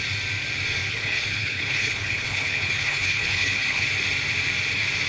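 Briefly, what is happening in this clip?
1986 Polaris Indy Trail 488 fan-cooled two-stroke snowmobile running steadily at trail-riding speed. Its low engine drone stays level under a constant high hiss.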